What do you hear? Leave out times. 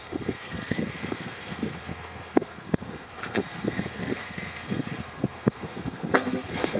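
Wind on the microphone and water against a fishing boat at sea, over a steady low hum from the boat, with many short irregular knocks and clicks.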